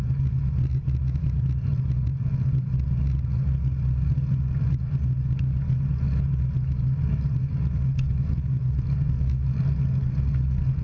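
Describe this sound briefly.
Steady low rumble of wind and road noise on a camera carried along on a bicycle ridden at speed, with a few sharp clicks from bumps or the bike's parts.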